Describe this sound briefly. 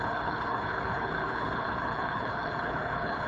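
Lil Buzzard ultralight's engine and propeller running steadily in flight, a constant drone with no change in pitch, mixed with wind rushing past the wing-mounted microphone.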